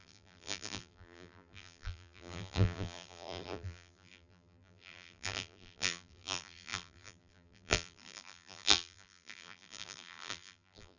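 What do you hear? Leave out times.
Plastic shrink-wrap being peeled and torn off a cardboard slipcase by hand: irregular crinkling and crackling with short pauses between, busier in a couple of stretches.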